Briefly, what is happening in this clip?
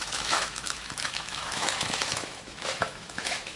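Crinkling of the clear plastic film covering a diamond painting canvas as the canvas is handled and moved, a continuous run of irregular crackles.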